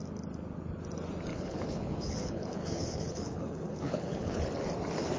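Sea surf washing onto the shore and wind buffeting the microphone, swelling a little toward the end as a wave breaks close by, with a low steady hum underneath.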